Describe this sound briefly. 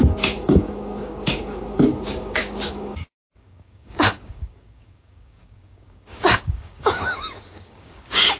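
A string of sharp clicks and knocks across several short clips.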